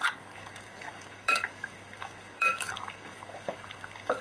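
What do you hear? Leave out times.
A metal fork stirring raw chicken pieces and spices in a glass bowl. There are soft wet squelches and several sharp clinks of the fork against the glass.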